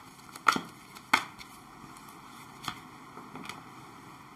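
A few light, separate clicks and taps of tarot cards being handled and laid down on a table, over a quiet room.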